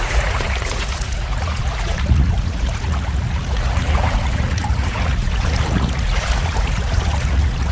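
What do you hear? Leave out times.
Lakeshore ambience: water lapping and trickling at the shore over a steady low rumble, with scattered light clicks and knocks.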